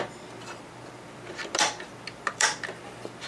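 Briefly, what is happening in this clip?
Hands handling hard black plastic parts.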